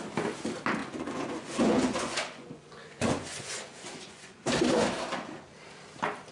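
Cardboard boxes being handled and shifted: a series of separate scrapes and knocks, the loudest a low thump about one and a half seconds in.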